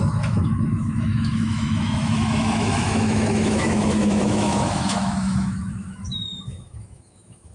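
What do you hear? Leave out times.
A road vehicle passes close by.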